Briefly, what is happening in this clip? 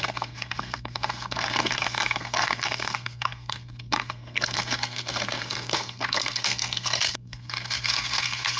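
Crinkling and tearing of plastic and paper packaging as an L.O.L. Surprise blind bag and ball are unwrapped and opened by hand, in rapid crackly bursts with a couple of short silent breaks.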